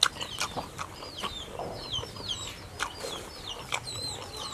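Chickens clucking in the background with many short, high chirps, mixed with sharp wet mouth clicks of close-up chewing.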